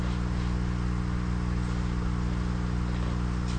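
Steady electric hum of the air pump running the hydroponic tank's aerators, an even drone made of several stacked tones.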